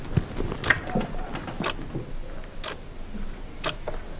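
Clock ticking steadily, about once a second.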